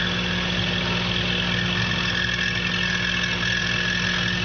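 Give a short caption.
Excalibur scroll saw running and cutting wood, with its dust extraction running alongside: a steady mechanical hum with a thin high whine over it.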